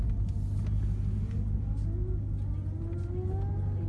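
Lexus IS F V8 with a cat-back exhaust running low and steady, heard from inside the cabin. A faint whine comes in during the last second and a half, rising in pitch and then holding.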